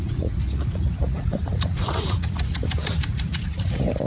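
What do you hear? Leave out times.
Boston Terrier puppy grunting as she plays with a downed bamboo stalk.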